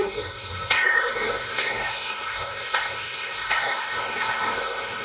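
Onions, tomatoes and herbs sizzling in oil in a heavy non-stick pot while a spoon stirs them. The spoon knocks against the pot a few times, each knock giving a short ringing tone over the steady frying hiss.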